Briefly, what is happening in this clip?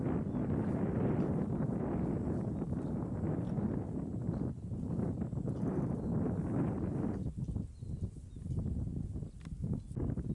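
Water buffalo grazing in dry grass.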